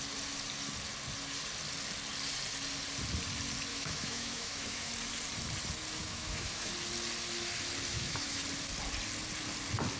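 Chicken pieces frying in hot oil in a frying pan: a steady sizzle as they are stirred with a wooden spoon, with an occasional light click.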